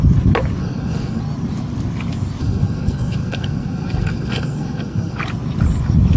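Hands groping for fish in shallow muddy water, sloshing and squelching through water and mud, with a few sharp wet splashes. It is loudest at the start and again near the end.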